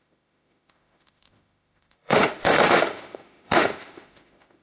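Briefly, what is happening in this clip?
Kalashnikov-pattern assault rifles firing on an open range.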